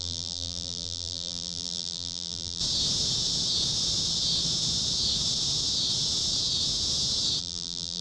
Soundscapes > Nature
Evening Ambience with Cicadas
Field recording of cicadas with light traffic in Gaithersburg, Maryland. Recorded using a RODE microphone and TASCAM recorder in August 2023.
cicadas, field-recording, summer, nature, rode, tascam, evening